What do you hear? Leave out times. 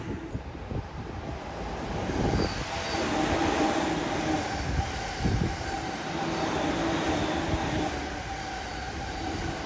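Several JR East electric trains passing at speed one after another, among them an E231-series commuter train: a steady rumble of wheels on the rails with a humming motor tone. The sound dips briefly between passes.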